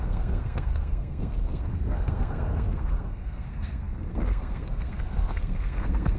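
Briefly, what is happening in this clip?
Mountain bike descending a dry dirt trail at speed: wind buffeting the microphone, tyre rumble, and the bike's rattle, with frequent sharp knocks from bumps.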